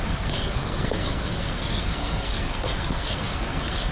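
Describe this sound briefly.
Distant DR class 132 diesel locomotive giving a low steady rumble as it approaches.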